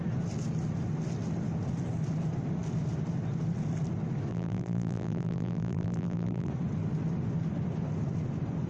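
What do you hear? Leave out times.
Steady, loud cabin noise of a jet airliner in flight, an even rushing roar of engines and airflow with its weight low down.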